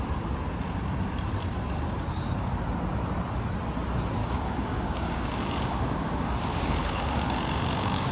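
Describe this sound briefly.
Traffic on a busy city street: a fairly steady wash of passing vehicles.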